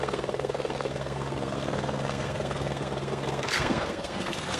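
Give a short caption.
Helicopter rotor and engine noise.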